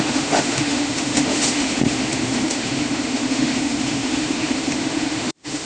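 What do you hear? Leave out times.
A swarm of giant bees buzzing around their open comb, a steady low hum. Scattered sharp clicks and snaps come as a knife cuts the comb from the branch.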